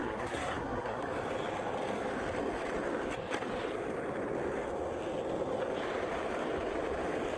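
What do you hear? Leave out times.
Skateboard wheels rolling on asphalt: a steady, unbroken rolling noise.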